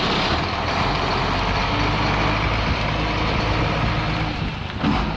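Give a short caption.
Medium-duty flatbed truck's engine running as the truck drives around and pulls away, its note climbing and dropping in steps as it goes through the gears.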